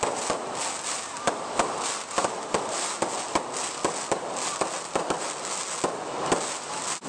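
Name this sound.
fireworks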